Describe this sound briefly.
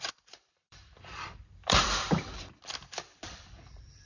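Toy foam dart blaster being primed and fired.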